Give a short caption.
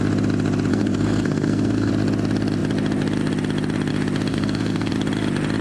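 DLE 55RA single-cylinder two-stroke gas engine turning a 22x8 propeller on a large RC model plane, just hand-started and idling steadily.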